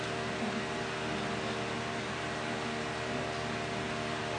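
Steady background hum and hiss with several held low tones, unchanging throughout.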